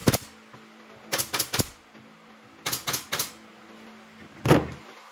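Pneumatic brad nailer firing into wooden slats in quick clusters of two or three sharp shots, about every second and a half, with one heavier knock near the end.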